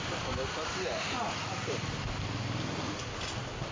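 Truck engine idling with a steady low hum, under brief bits of talk.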